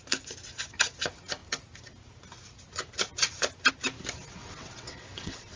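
Soft, irregular tapping and paper handling as an ink pad is dabbed and rubbed along the edges of paper cutouts and cards.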